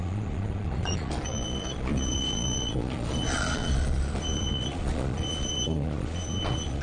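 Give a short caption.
Passenger lift: a steady low hum from the lift machinery.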